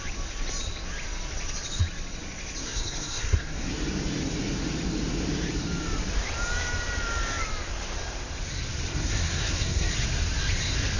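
Summer woodland ambience: scattered bird calls, with two clear short whistled notes about two-thirds of the way through, over a steady high hiss and a low rumble.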